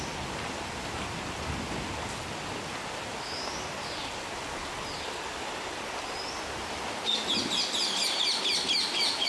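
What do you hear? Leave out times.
Steady rain falling on leaves and wet ground.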